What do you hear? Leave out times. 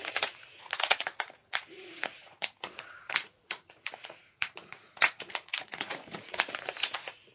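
Crinkly plastic packaging of a boxed stationery set crackling in irregular bursts as it is squeezed, twisted and pulled at by hand while trying to tear it open.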